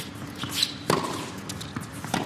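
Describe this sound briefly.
Tennis rally on an indoor court.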